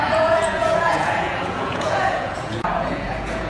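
Voices of several people talking in a room, with a few light knocks.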